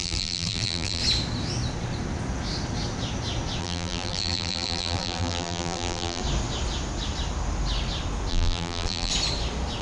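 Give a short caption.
Indian peafowl calling.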